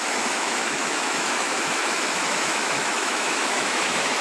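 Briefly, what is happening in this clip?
Fast mountain river rushing over stones and small rapids.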